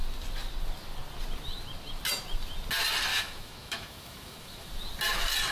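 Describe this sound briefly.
Metal spatulas scraping across a steel flat-top griddle as a hash of ground beef, potatoes and peas is turned and chopped: several separate scrapes.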